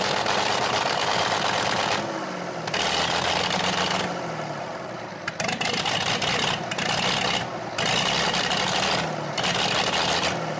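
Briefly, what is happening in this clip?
The diesel engine of an old UTB tractor runs rough just after a cold start and is revved again and again. Its pitch rises and falls in repeated swells, with short dips each time it drops back.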